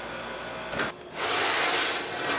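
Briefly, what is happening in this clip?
Bakery kitchen work: irregular knocks and clatters of trays, pans and utensils, with short bursts of scraping or rustling.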